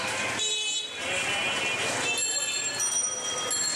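Vehicle horns honking over street traffic noise and voices: a short honk about half a second in, then a longer honk of over a second from about two and a half seconds in.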